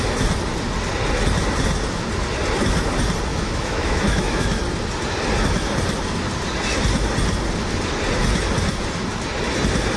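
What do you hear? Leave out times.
A long freight train of covered sliding-wall wagons rolls past close by, its steel wheels clattering over the rails in a steady run of clickety-clack.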